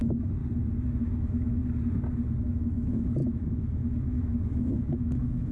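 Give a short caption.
A boat's engine running under way.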